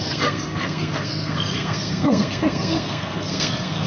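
A dog gives one short, loud vocal call about halfway through, followed quickly by two softer ones.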